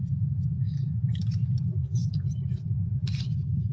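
A steady low rumble, with faint scattered clicks and rustles over it.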